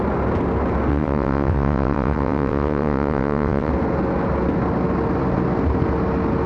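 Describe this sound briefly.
Steady drone of aircraft ground machinery on an airport apron, with a constant low hum and a higher whine over it.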